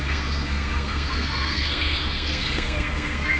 schulkinder der nahe gelegenen montessori schule beim fussballspiel - im hintergrund das schreddern von ästen des grünflächenamts
stereofeldaufnahmen im mai 08 - morgens
project: klang raum garten/ sound in public spaces - outdoor nearfield recordings
wiese, nord west, 8 May 2008, 20:43